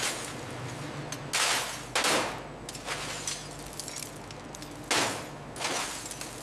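Scrap gold chains and jewelry clinking and clattering as they are lifted and dropped onto a steel worktable: a handful of sharp metallic clashes, the loudest about one and a half, two and a quarter and four and a half seconds in, over a steady low hum.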